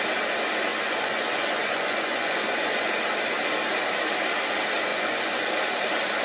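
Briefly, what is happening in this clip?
A steady, unchanging rushing noise of running air, like a blower.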